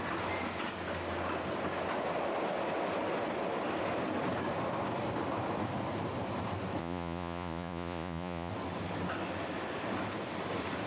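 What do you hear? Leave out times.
Running noise heard from inside the cabin of a JR West 201 series commuter electric train: a steady rumble of wheels on rail.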